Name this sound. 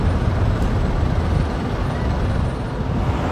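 road traffic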